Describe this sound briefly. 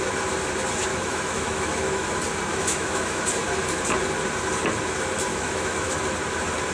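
Aluminium-melting pit furnace running with a steady, loud drone from its forced-air flame.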